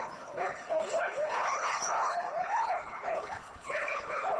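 Many sled dogs barking and yipping at once, a dense overlapping chorus of short high calls with no break. It dips briefly near the end, then picks up again.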